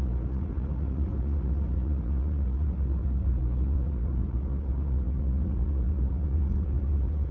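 Steady low rumble of a moving car, with engine and tyre noise on the road heard from inside the cabin.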